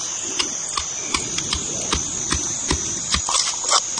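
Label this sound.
knife chopping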